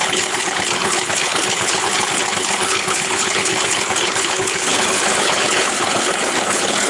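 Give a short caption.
A 4-inch scale Burrell agricultural steam traction engine running under steam and pulling a trolley with a rider.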